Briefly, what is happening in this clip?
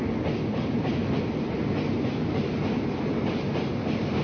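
A freight train of open-top wagons running past close by over a steel girder railway bridge: the steady noise of steel wheels on the rails, with a rapid, continuous clatter of wheels over the track.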